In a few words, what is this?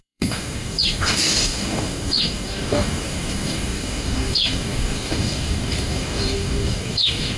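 bird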